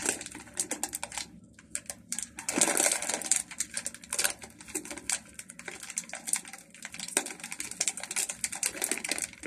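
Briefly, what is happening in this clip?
Crinkling and crackling of a plastic corn-chip bag as hands twist and pull at it to get it open, a continuous run of sharp crackles.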